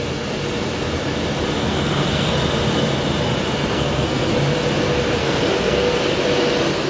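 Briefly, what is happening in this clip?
Class 390 Pendolino electric train running past close by along the platform: a steady rumble of wheels on rail with a faint steady hum.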